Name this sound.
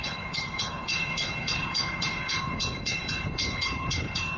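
crossing bell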